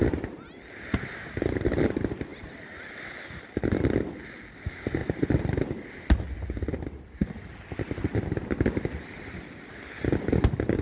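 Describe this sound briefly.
Aerial fireworks going off.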